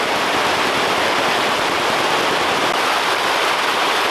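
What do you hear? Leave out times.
Steady rush of creek water tumbling over boulders in a small waterfall. The sound shifts abruptly a few times.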